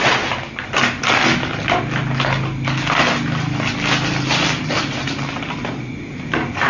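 Plastic snack wrapper crinkling and rustling in irregular bursts as a small cracker packet is handled and cut open with scissors.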